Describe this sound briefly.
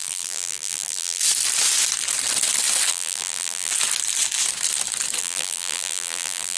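Small plastic zip bags of diamond painting drills crinkling continuously as they are handled and sorted.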